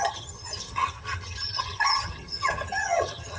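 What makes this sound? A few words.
dog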